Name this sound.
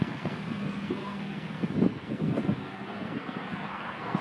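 aircraft engine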